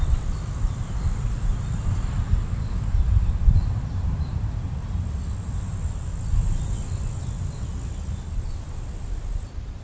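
Insects in the meadow grass making a faint, high-pitched steady buzz that comes and goes in stretches of a couple of seconds. Under it is a low, irregular rumble.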